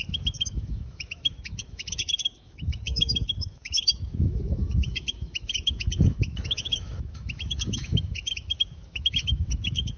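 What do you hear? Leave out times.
European goldfinch giving its rapid 'tib-tib' chatter of short, quick call notes in repeated bursts, the kind of call played to stir captive goldfinches to sing. A low rumbling noise swells and fades underneath.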